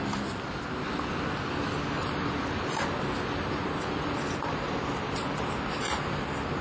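Tennis ball struck with racquets in a rally: sharp pops about every second and a half, with fainter ticks between, over steady background noise.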